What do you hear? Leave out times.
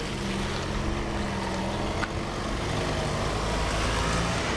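A motor vehicle engine running with a low rumble.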